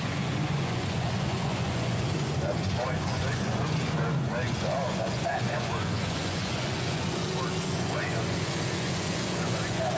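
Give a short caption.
Demolition derby car engines running steadily together, with voices shouting over them.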